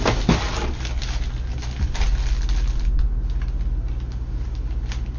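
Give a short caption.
Thin plastic bag crinkling and crackling in irregular bursts as hands crumple it and pull it open.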